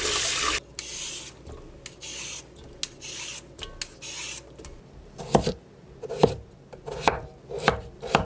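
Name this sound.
vegetable peeler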